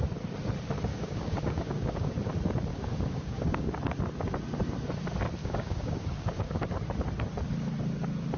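Wind buffeting the microphone over the steady drone of a motorboat's engine running at towing speed, with water rushing in the wake.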